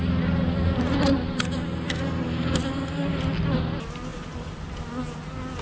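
Honey bees buzzing around an opened hive: a steady hum of many bees at several pitches, a little quieter after about four seconds, with a few short clicks over it.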